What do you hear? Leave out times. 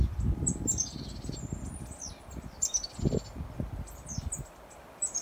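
Small birds chirping in the treetops, many short high chirps that fall in pitch.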